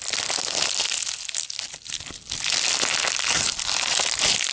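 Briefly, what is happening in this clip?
Orange slime packed with small clear beads being squeezed, stretched and pulled apart by hand, giving a dense, irregular crunching and crackling.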